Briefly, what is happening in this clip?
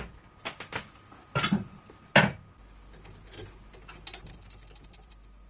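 A handful of sharp knocks and clanks of steel parts being handled at a drill press.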